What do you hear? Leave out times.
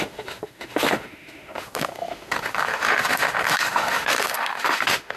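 Toy packaging being handled and opened by hand: a clear plastic bag and a cardboard box crinkling and crackling in irregular bursts.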